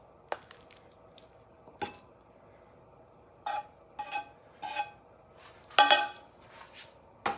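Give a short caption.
Metal tongs clinking and scraping against a skillet and serving bowl while pasta is lifted out and served.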